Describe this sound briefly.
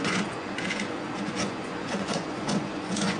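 A knife cutting along a smooth flutemouth on a wooden cutting board: a run of short, irregular scraping strokes against the fish and the board.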